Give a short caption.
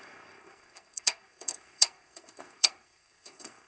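Push-button piezo igniter of a portable propane heater clicking as it is being lit.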